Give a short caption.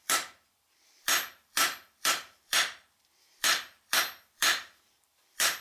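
Hand hammer striking red-hot leaf-spring steel on an anvil, forging a chisel handle.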